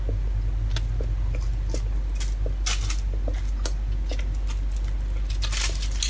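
Eating with bare hands: chewing and mouth sounds, with scattered crackles and clicks as fingers gather rice on aluminium foil. The crackling is busiest and loudest near the end, over a steady low hum.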